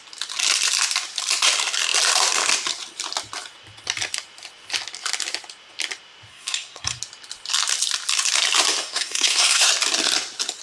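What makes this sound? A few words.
card pack wrapper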